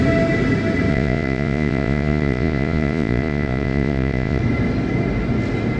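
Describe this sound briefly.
Passenger coaches of a departing locomotive-hauled train rolling slowly past: a steady rumble of wheels on rails under a station hall.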